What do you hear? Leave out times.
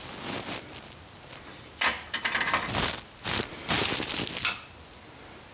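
Irregular metallic clicks and clatters of a bolt and socket being handled and fitted through an aluminium extrusion cabinet frame.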